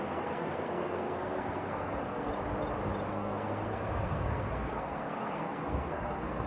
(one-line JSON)
{"title": "Azuay, Ecuador - Chauyabamba Night Ambiance", "date": "2015-11-04 20:29:00", "description": "Left my recorder out on the patio one night. this is the best 25min out of about an hour of recording time.", "latitude": "-2.86", "longitude": "-78.91", "altitude": "2415", "timezone": "America/Guayaquil"}